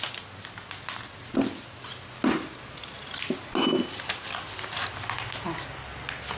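Folded paper pattern pieces handled by hand over fabric, with scattered light clicks and three sharper knocks about one and a half, two and a half and three and a half seconds in.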